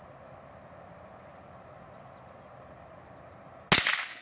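A single shotgun blast about four seconds in, loud and sudden, with a short ringing tail as the can of airsoft gas on the target is hit. Before it, only a steady faint outdoor hiss.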